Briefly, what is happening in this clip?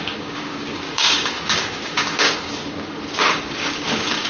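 Packing material in a cardboard box being handled and pulled apart by hand.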